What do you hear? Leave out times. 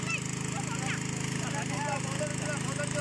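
Steady low drone of an engine-driven water pump, with birds chirping and twittering over it.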